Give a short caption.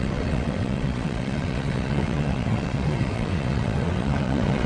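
Double-stack container cars of a freight train rolling past with a steady rumble of steel wheels on rail.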